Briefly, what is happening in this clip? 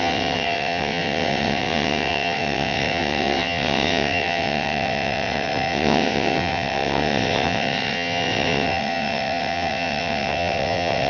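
Electric hand mixer running steadily, its motor giving a high whine as the beaters churn a thick batter in a glass bowl.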